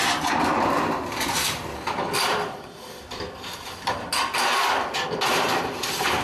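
Rough scraping strokes of a hand tool on wood, in about five uneven bursts of half a second to a second each.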